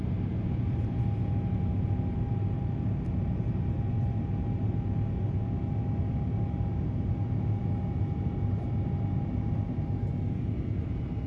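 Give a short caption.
Airbus A350-900's Rolls-Royce Trent XWB turbofan engines and airflow heard inside the passenger cabin.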